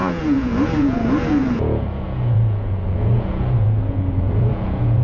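BMW G310RR's single-cylinder engine being revved, its pitch rising and falling several times in quick blips. After about two seconds the sound turns duller, and the engine is held up in three short pushes.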